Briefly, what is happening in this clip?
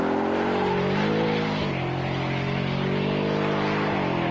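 A 2023 Ford F-150 Raptor R's supercharged V8 doing a burnout: it revs up and down again and again while the tyres spin and squeal.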